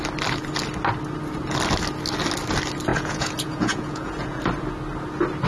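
Handling noise as a carbon-fibre quadcopter frame plate is unpacked and turned in the hands: rustling with scattered light clicks and knocks at irregular intervals.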